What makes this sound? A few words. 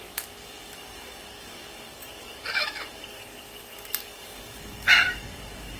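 bird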